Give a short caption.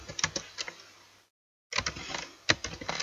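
Typing on a computer keyboard: rapid runs of keystrokes in bursts, broken by short pauses.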